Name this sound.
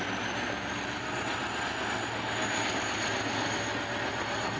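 train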